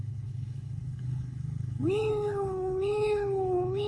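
A single long, high vocal call that rises sharply about two seconds in and then holds a slightly wavering note, over a steady low hum.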